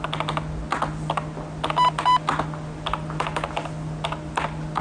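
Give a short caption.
Typing on an Apple computer keyboard: irregular keystrokes.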